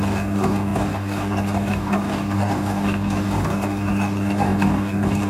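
Front-loading washing machine tumbling a wet load in the rinse stage of a rinse-and-spin cycle. A steady motor hum runs under an irregular swish and soft thuds of clothes and water dropping in the drum.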